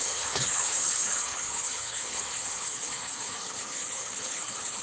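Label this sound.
hiss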